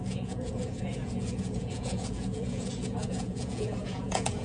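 Seasoning shaken from a can over raw chicken pieces in a plastic bowl: faint repeated taps over a steady low hum, with one sharper click near the end.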